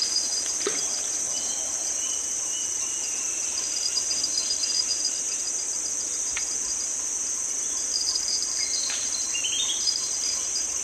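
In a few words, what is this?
insects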